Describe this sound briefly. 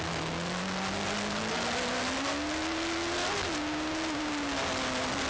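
OMS CF single-seater racing car's engine at full effort, heard onboard: the note climbs in pitch under acceleration and drops sharply at each gear change or lift for a corner, over and over through the run.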